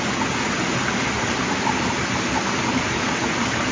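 Steady rushing of a waterfall, an even wash of falling water.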